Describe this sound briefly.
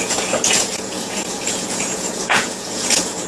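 A kitten scuffling with a fabric kicker toy held by a hand: irregular soft taps, scratches and rustles.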